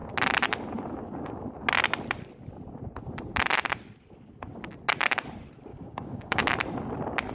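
Weco Buzzer, an 8 mm 25-shot firework battery, firing shots that each burst into crackling in the air, about one every second and a half.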